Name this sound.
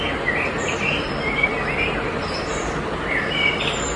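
bird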